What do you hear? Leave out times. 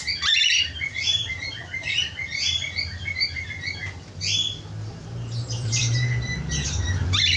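Cockatiel singing.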